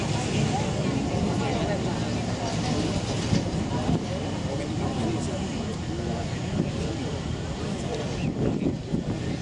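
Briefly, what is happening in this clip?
Steady rumble of a jet airliner's engines as it taxis, mixed with wind on the microphone and indistinct voices.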